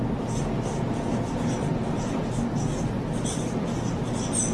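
Marker pen writing on a whiteboard: faint, short squeaky strokes coming in scattered clusters as the words are written.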